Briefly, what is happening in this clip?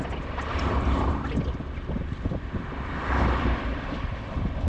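Wind buffeting a GoPro's microphone while cycling: a steady low rumble.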